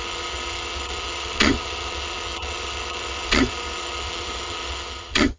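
A steady droning hum with three heavy, deep thumps about two seconds apart, a slow dramatic pulse. Everything cuts off suddenly just before the end.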